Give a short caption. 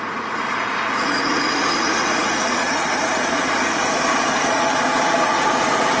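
IHC 1255XL tractor's six-cylinder diesel engine running under load while pulling a cultivator.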